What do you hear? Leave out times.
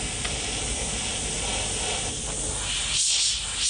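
Gravity-feed airbrush spraying paint, a steady high hiss of air.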